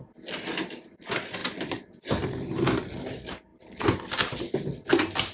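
Cardboard shipping box being opened by hand: about five short bursts of scraping and tearing, each under a second, with brief pauses between.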